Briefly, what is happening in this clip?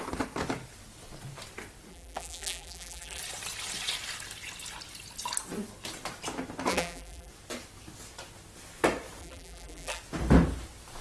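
Water splashing and dripping in plastic tubs of rinse water.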